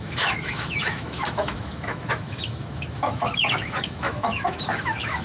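Domestic chickens, a rooster and hens, clucking: a run of short clucks scattered throughout.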